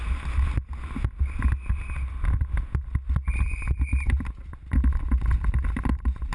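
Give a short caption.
Downhill mountain bike descending a dirt trail at speed, heard from a camera on the rider: constant irregular rattling and knocking of the bike over roots and rocks, tyres on dirt, and wind rumbling on the microphone.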